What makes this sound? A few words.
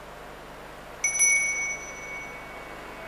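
bell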